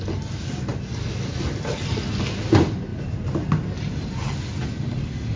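Cardboard boxes being handled: sliding and rubbing against each other, with scattered light knocks, the loudest about two and a half seconds in.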